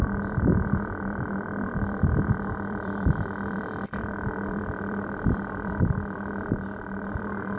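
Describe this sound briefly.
Irregular low thumps and rumble on a compact camera's built-in microphone, over a steady low hum and a steady higher whine.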